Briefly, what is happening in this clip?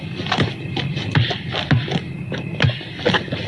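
Basketball being dribbled on an outdoor court.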